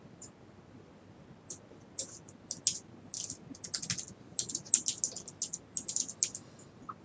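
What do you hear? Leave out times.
Typing on a computer keyboard: faint, quick runs of keystrokes.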